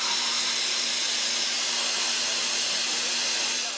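Dental handpiece running: a steady hiss that stops abruptly at the end.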